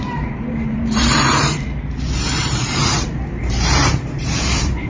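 Aerosol air-freshener can spraying in four short hissing bursts, the first the longest and loudest.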